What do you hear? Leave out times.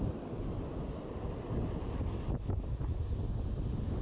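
Ocean surf washing and breaking around a wading angler, with wind buffeting the microphone.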